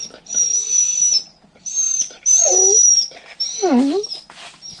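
A dog whining for attention: a string of thin, high-pitched whines, some held for nearly a second, with two lower whimpers that dip and rise in pitch about two and a half and four seconds in. A rustling hiss starts near the end.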